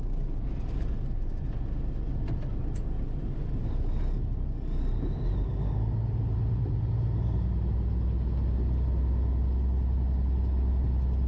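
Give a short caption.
Heavy diesel truck engine running as a loud, steady low hum. Its pitch shifts a few times as the engine speed changes.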